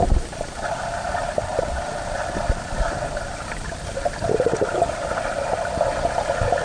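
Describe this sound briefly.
Pool water heard from under the surface: a muffled steady rumble with bubbling from swimmers' strokes and kicks.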